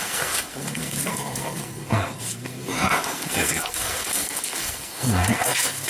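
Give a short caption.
Bobcat growling low and steadily in two long stretches while pinned with a catch pole, with scuffing and rustling in dry leaves as it struggles.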